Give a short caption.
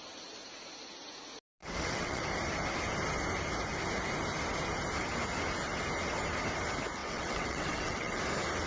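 Heavy monsoon downpour.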